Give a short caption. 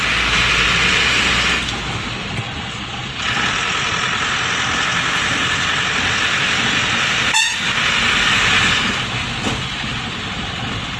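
Inside the cab of an Eicher truck under way: the diesel engine runs with road noise. The engine note drops away briefly a few times, as at gear changes.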